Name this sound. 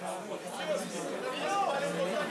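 referee whistle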